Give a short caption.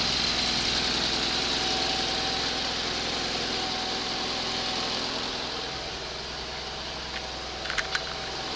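Rebuilt 20 HP Onan engine of a 1978 Roper 20T garden tractor running steadily on its first start after the rebuild.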